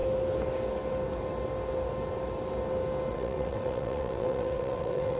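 Steady hum at one constant pitch over a soft, even hiss, with no welding crackle.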